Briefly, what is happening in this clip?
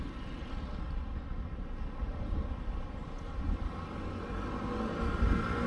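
Passing motor traffic: a steady low rumble.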